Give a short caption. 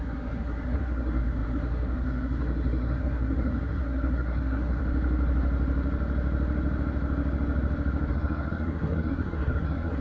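Honda NC750X parallel-twin engine running steadily at low speed, heard from on board the moving motorcycle, with a low, continuous rumble.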